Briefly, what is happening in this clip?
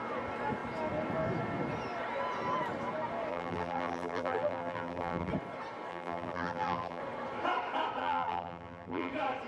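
Riders' and onlookers' voices over the steady mechanical whirr of a Vekoma Boomerang roller coaster's lift hauling the train up its tower.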